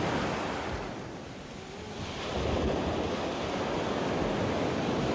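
Surf breaking and washing up a sandy beach at the water's edge: one wave's wash fades out over the first second and a half, then another breaks about two and a half seconds in and washes up steadily.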